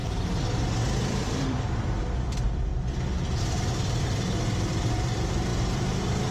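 The Ford 361 V8 of a 1974 Ford F600 grain truck, fed by a Holley 850 carburettor, running steadily as the truck drives along. It is heard from inside the cab, with road and wind noise.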